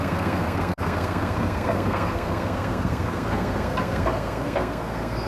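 Diesel engine of a JCB backhoe loader running steadily as it carries people through floodwater, with a brief break in the sound about a second in.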